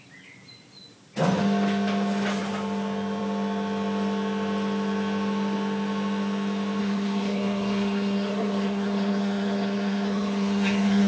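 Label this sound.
hydraulic pump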